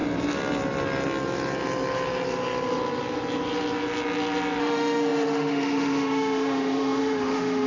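Supercharged displacement race-boat engines running flat out as the boats go by at racing speed. The loud, steady engine note falls slowly in pitch.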